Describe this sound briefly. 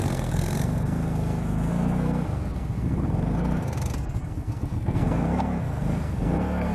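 ATV engine revving hard and unevenly, rising and falling, as the wheels spin and throw mud and water in a deep mud hole. The quad is stuck, driving on two wheels only because four-wheel drive is not engaged.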